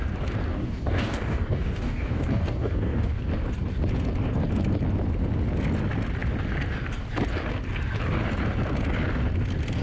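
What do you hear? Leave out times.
Wind buffeting the microphone of a rider-mounted camera on a mountain bike riding fast down a dry dirt trail, with tyre rumble and short knocks and rattles from the bike over bumps.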